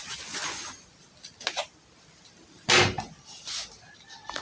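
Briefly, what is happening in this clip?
Gloved hands handling a plastic bottle on a tabletop. There is faint rustling, a small click.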